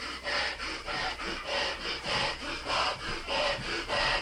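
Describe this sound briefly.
A person blowing up a large latex balloon by mouth.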